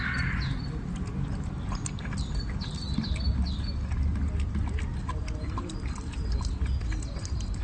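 An Akita Inu licking from a man's cupped hand: quiet, irregular wet clicks of its tongue and mouth, with one sharper click about two seconds in. A few short bird chirps sound in the background in the first half.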